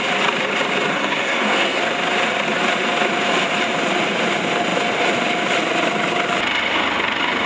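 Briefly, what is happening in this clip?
Coast Guard HH-65 Dolphin helicopter hovering low overhead.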